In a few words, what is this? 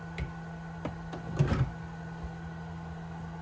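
hand tools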